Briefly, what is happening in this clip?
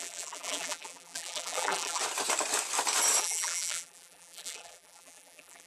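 Small hard plastic toy parts clicking and clattering as they are handled and taken apart, with a few sharper snaps among them.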